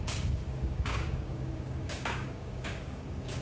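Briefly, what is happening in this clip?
Footsteps on a wooden plank floor.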